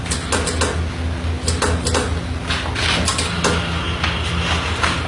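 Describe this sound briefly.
Homemade sun-tracking solar panel's small motor drive turning the panel to follow a lamp, giving irregular light clicks and ticks with a faint on-and-off whir over a steady low hum.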